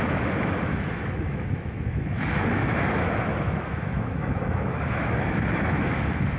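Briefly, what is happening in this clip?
Small sea waves breaking and washing up a sandy beach.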